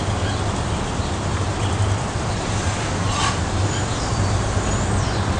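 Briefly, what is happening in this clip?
Steady outdoor background noise with a low hum, and a bird repeatedly giving short, high, falling chirps.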